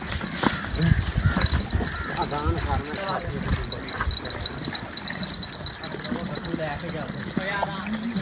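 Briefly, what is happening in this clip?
A herd of Amritsari goats bleating, with several quavering calls, over hoof steps and shuffling on dry ground. A thin steady high tone runs underneath.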